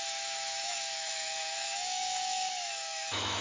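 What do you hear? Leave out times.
Portable table saw running while ripping thin strips from wood offcuts.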